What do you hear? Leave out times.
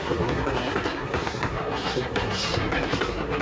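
Steam locomotive hauling a passenger train towards the listener and working hard, with a steady rhythm of chuffing exhaust beats.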